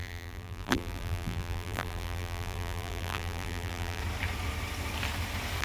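Jeep Grand Cherokee WJ idling steadily, with a car door shut about a second in and a few lighter clicks after.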